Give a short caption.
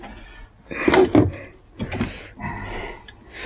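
Metal drawer runners being worked into a plywood box with a hand screwdriver.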